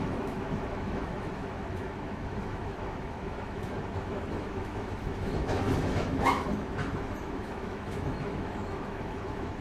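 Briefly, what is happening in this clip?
Inside a train's vestibule under way: steady rumble and clatter of the wheels on the rails with a constant hum.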